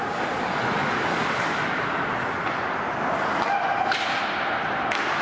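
Ice hockey play: a steady wash of skate and rink noise with several sharp clacks of hockey sticks and puck in the second half.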